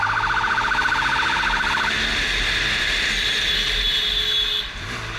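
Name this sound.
police motorcycle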